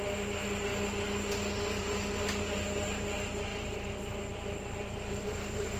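Ferry boat's engine running steadily: a constant drone with a steady hum and a thin high whine over it.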